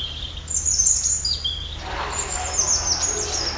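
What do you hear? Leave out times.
A small bird singing: several short phrases of quick, high chirps, each run stepping downward in pitch, over a faint steady low hum.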